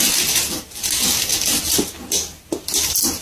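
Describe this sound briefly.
African grey parrot tearing and crinkling the dry woven strips of a shredding toy with its beak, in irregular bursts of rustling and ripping with short pauses between.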